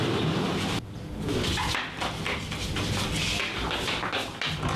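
A steady hiss cuts off about a second in. It is followed by a string of irregular short knocks and taps as a person gets off an examination bed and walks across a hard floor to a door.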